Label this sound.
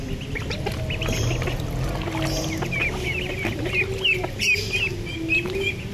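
duckling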